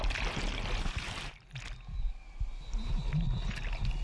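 Churning, bubbling whitewater heard with the camera plunged underwater as the paddleboarder is thrown off the board in a river rapid. The noise drops briefly about one and a half seconds in, then turns to rougher splashing as he surfaces and grabs the board, with a loud splash just before the end.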